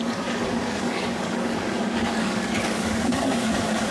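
Steady low hum with water sloshing against a fishing boat's hull.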